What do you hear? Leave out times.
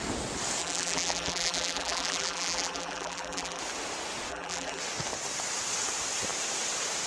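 Ocean surf washing and breaking around a wader in the shallows: a steady rushing of water, heard through a camera wrapped in a plastic bag.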